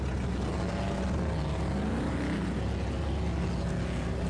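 Mud truck's engine running steadily, revving up and back down around the middle.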